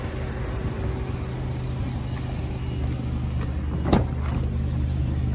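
A 2018 Mazda3's four-cylinder petrol engine idling with a steady low hum. A sharp click about four seconds in, and another near the end, as the rear door latch is opened.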